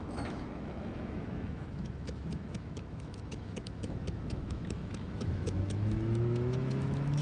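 Razor blade scraping cured crack-repair resin off windshield glass, a rapid run of sharp ticks at about five a second. Near the end a vehicle engine revs up, its pitch rising, louder than the scraping.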